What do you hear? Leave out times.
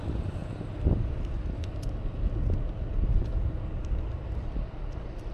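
Cars passing on a road.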